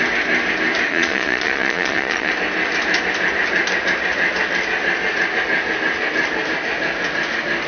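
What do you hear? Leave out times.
O-gauge model train, a Lionel Santa Fe 3751 steam locomotive pulling streamlined passenger cars, running steadily on three-rail track.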